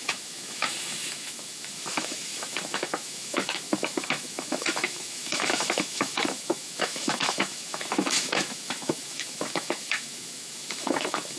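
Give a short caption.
Paper shopping bag crinkling and crackling as a cat shifts about inside it.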